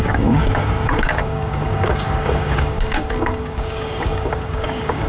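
Irregular metallic clicks and taps of a long wrench working the fuel inlet line fitting loose on a fuel filter housing, with a sharp double click about three seconds in, over a faint steady hum.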